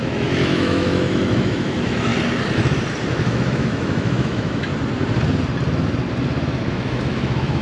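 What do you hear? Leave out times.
Honda CB500X parallel-twin motorcycle engine running on the move, its pitch shifting a little with the throttle, under steady wind and road noise.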